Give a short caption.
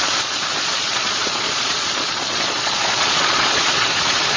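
Fish frying in hot oil in a wok.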